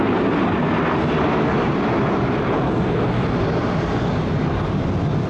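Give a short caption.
Boeing 737 twin jet engines at takeoff thrust, a steady loud roar through the takeoff roll and lift-off. A thin high whine drops slightly in pitch as the jet passes.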